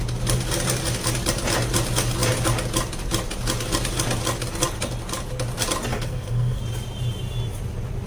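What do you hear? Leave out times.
Sewing machine with a zipper foot stitching a zip onto a silk blouse.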